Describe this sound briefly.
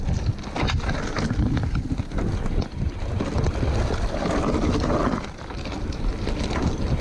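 Mountain bike riding over loose stones on a rocky trail. Wind buffets the microphone over a steady rumble of the tyres on the rocks, with a few sharp knocks and rattles from the bike over bumps.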